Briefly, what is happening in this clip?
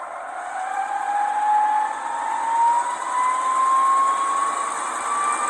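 Gauge 1 Köf II model shunting locomotive pulling away again after an automatic brake stop: its sound decoder's diesel sound and running gear give a steady tone that rises smoothly in pitch as it speeds up.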